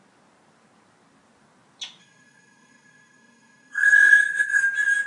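A parrot gives a brief high chirp about two seconds in, then a loud, long whistle that rises slightly and holds one pitch from about four seconds in.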